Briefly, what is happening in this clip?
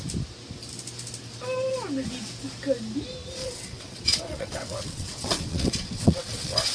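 Tissue paper and packaging rustling and crinkling with scattered sharp clicks as items are unwrapped by hand. A woman's wordless exclamations rise and fall in pitch several times, over a steady low hum.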